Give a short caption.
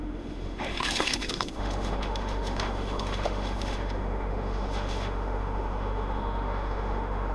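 Shallow river water splashing and dripping as a caught fish is lifted out on a line, in several bursts.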